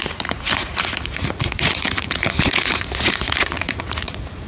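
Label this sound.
plastic bag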